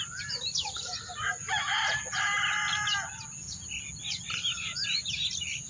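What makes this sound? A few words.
rooster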